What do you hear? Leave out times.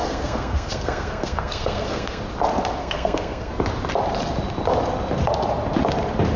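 Footsteps of several people on a hard stone floor, many irregular sharp steps echoing in a large hall, over a soft murmur of voices.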